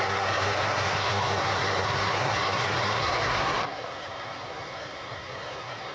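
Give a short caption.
KiHa 101 diesel railcar idling, a steady engine drone that shifts abruptly in level a couple of times.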